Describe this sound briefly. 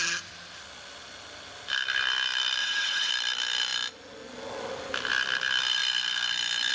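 Rotary tool spinning a carbide burr against an aluminium engine case, cutting the boost port.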